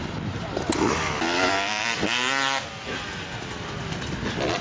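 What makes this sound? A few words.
motorcycle engine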